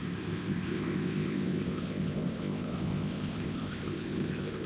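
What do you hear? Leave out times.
Steady background noise with a low, even hum running under it, like distant engine or traffic noise.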